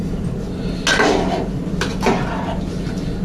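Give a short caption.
Steel ladle and steel serving tray clinking against a metal cooking pot as pakoras are added to yogurt curry and stirred.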